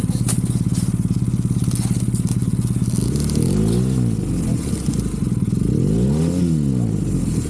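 Adventure motorcycle engine running under way with a fast, even pulse. Twice, about four and six and a half seconds in, its pitch rises and falls again as the throttle is opened and closed.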